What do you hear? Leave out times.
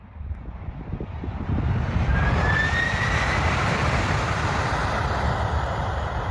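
A Boeing 767 jet airliner's engines spooling up on the landing roll after touchdown on a snow runway.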